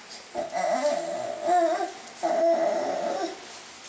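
A baby babbling: two drawn-out, high-pitched vocal sounds, one about half a second in and one in the second half.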